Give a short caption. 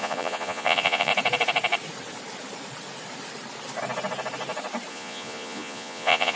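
Frogs calling.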